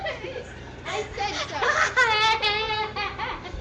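Girls' voices, with unclear protesting and scuffling. Past the halfway mark comes a loud, high, wavering whine.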